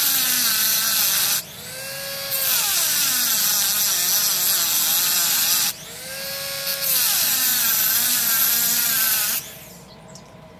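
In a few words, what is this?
rotary tool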